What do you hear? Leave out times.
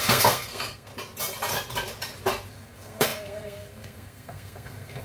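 Dishes and cutlery clattering and clinking.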